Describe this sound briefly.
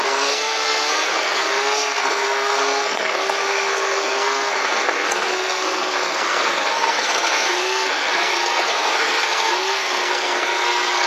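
Snowmobile engine running steadily under way.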